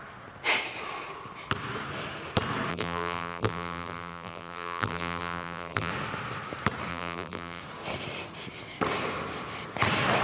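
A basketball dribbled on a hardwood gym floor, with sharp bounces coming irregularly about once a second.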